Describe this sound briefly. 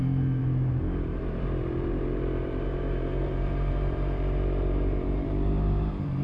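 Suzuki GSX-S125's single-cylinder four-stroke engine running loudly, its pitch rising and falling several times as the revs change.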